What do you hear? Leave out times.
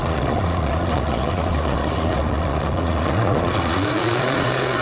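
Early-1950s Chevrolet gasser drag car's engine, loud throughout.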